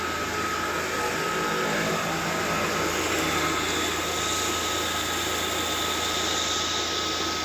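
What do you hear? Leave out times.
Stone flour mill (atta chakki) grinding, belt-driven from a Massey Ferguson 240 tractor: a steady, dense machine din of the mill, spinning pulleys and belts and the tractor's diesel engine, with a constant thin whine on top.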